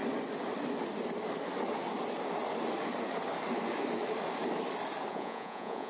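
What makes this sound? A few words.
train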